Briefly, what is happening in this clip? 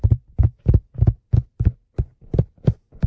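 Fingers tapping on a black leather fedora.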